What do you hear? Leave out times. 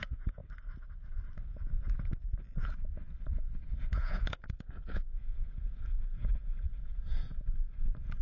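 Mountain bike ridden over slickrock and sandy trail: a low rumble of tyres and wind on the camera.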